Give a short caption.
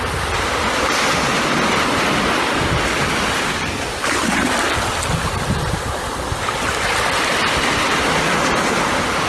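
Sea waves breaking on the beach.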